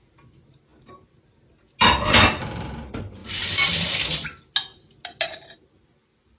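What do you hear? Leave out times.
Metal spoon clinking and scraping on a ceramic plate as beans and yogurt are served onto it.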